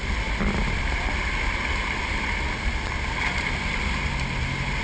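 Lifted 4x4 pickup truck's engine running as the truck wades through a muddy forest stream, with water splashing around its tyres.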